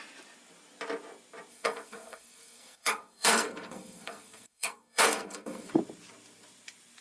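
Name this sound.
air drill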